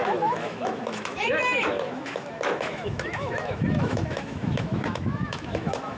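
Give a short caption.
Youth baseball players and coaches calling out across an open field, the words not clear, with many short sharp clicks scattered throughout.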